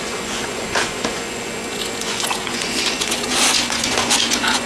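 A small dog's claws clicking and pattering on a hardwood floor as it moves about, in scattered light taps that grow busier about three and a half seconds in, over a faint steady hum.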